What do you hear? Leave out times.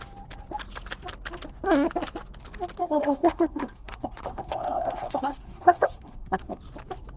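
Several hens clucking while they peck at scattered grain feed, their beaks tapping the ground in quick, irregular clicks.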